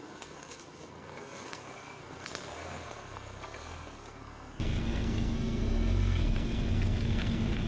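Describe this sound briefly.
Ford Bronco Sport small SUV driving over a dirt forest trail: tyres crunching with scattered clicks of twigs and stones.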